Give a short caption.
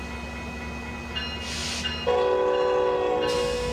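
Metra F59PHI diesel locomotive sounding its horn in the long-long-short-long grade-crossing pattern.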